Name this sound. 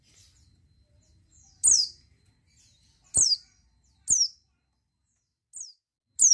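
white-eye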